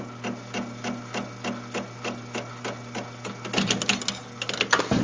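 Metal lathe running with a steady hum as the cutter takes a light facing cut on a soft, annealed copper boiler firebox in a three-jaw chuck, ticking about four times a second against the out-of-round work. Near the end comes a loud clatter as the soft copper deforms and rips itself off the chuck.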